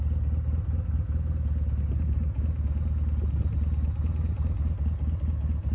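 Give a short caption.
The SMC Quadzilla CBT-250 quad's 250 cc engine is idling steadily with a low, even running note.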